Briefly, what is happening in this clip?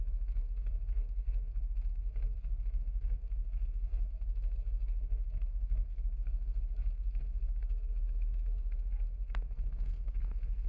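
Several cruiser motorcycles idling together, a steady deep engine sound.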